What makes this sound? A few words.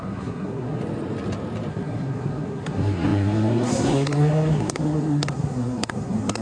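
vehicle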